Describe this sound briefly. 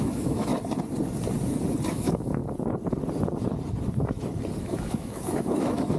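Wind buffeting the microphone while a snowboard's base and edges slide and scrape over snow during a run, a steady loud rush with brief dips.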